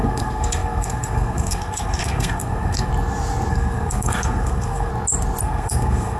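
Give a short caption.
Small metal clicks and taps as a steel tool is worked inside a Master Lock 220 padlock to take it apart, with one sharper knock late on, over a faint steady hum.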